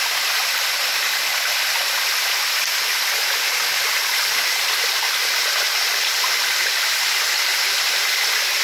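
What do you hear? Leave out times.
Steady rush and splash of a small waterfall spilling down over rocks.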